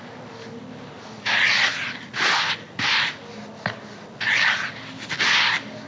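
Fingers sweeping through dry cement powder in a bowl: a series of short swishes, about five strong strokes starting about one and a half seconds in and a couple of lighter ones after, with a single sharp tick near the middle.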